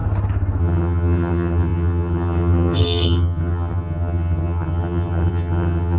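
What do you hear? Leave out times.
Motorcycle running slowly in low gear, a steady low engine and wind rumble on the camera microphone.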